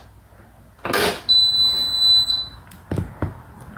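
Hotpoint NSWR843C washing machine being started: a sharp click as the start button is pressed about a second in, then a single high-pitched beep lasting about a second. A couple of short clicks follow near the end as the door lock engages for the 40 °C cycle.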